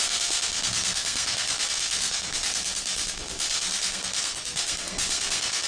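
Cosmetic laser firing rapid pulses onto a black carbon face mask during a carbon laser peel, giving a fast, even run of sharp snaps. The snapping comes from the laser striking the dark carbon; on bare skin it makes no such noise.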